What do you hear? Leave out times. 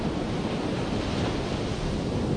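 Atlantic surf breaking on a sandy beach: a steady rush of water.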